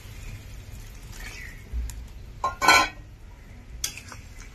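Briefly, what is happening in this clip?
Metal spoon working in a cooking pot of curry: quiet stirring.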